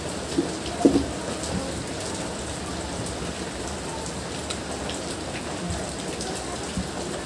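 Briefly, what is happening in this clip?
Steady rain falling, with scattered small clicks and mouth sounds of someone eating rice and curry by hand.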